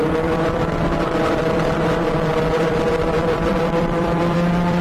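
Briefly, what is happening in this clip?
Racing kart engine heard from on board, running continuously.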